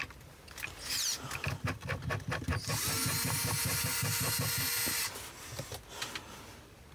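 A series of clicks and knocks from metal parts being handled, then a handheld power tool's electric motor runs steadily with a whine for about two and a half seconds before stopping.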